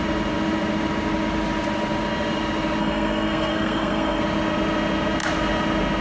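Steady mechanical hum with several fixed tones from the idling FEDA FD-300-2A automatic hydraulic lathe's hydraulic unit, the machine powered but not yet cutting. One sharp click sounds about five seconds in.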